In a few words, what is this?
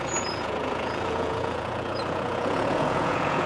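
tractor engine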